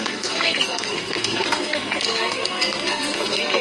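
Indistinct voices of people talking and calling out, mixed with scattered sharp clicks.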